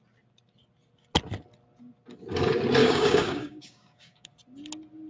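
Camera being picked up and moved: a sharp knock, then about a second of loud rubbing and scraping as it is handled. Under it is the faint steady hum of the electric pottery wheel's motor.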